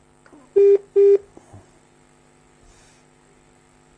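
A telephone line beeping twice, two short tones of the same steady pitch in quick succession about a second in, heard over the studio's phone-in line.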